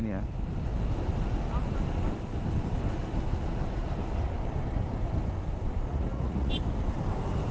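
A motorcycle cruising at highway speed, heard from the rider's seat: a steady rush of wind and road noise over the running engine.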